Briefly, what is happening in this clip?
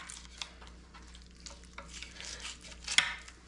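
A fillet knife scraping and clicking against a wooden cutting board as the skin is pulled off a tautog fillet: irregular short scrapes and taps, over a steady low hum.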